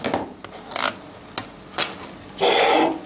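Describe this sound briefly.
iPhone 5c's hard plastic retail box being opened and handled on a desk: its lid and packaging scraping and rubbing.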